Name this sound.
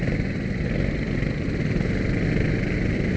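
kart engine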